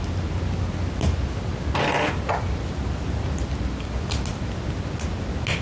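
Plastic K'nex rods and connectors being handled and snapped together: a few faint sharp clicks, with a brief rustle of pieces about two seconds in.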